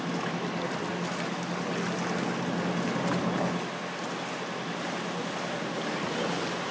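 Tour boat motoring along a city river: a steady rushing of water and air over a low, even engine hum.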